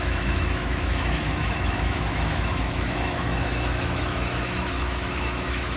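Aquarium pump running with a steady low hum under a constant wash of moving, bubbling water.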